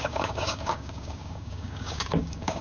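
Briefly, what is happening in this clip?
Soft handling of a small cardboard card box and a tarot deck as the cards are slid out: faint paper rustles and scattered light ticks.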